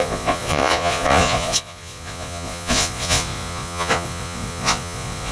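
Scotch ATG adhesive transfer tape gun run across the back of a paper cutout, clicking as it lays down tape, with a sharp click about two seconds in; a few soft clicks and taps follow.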